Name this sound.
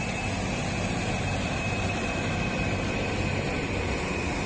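diesel train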